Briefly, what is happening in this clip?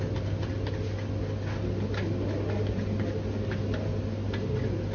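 Scattered light, irregular ticks of white chocolate flakes being crushed by hand and dropped onto a freshly glazed cake and its metal turntable, over a steady low hum.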